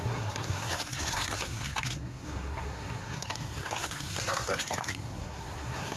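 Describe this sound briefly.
Sand-cement chunks crumbling in hands into a basin of water: gritty crackling, trickling and sloshing as the wet grit is squeezed and stirred.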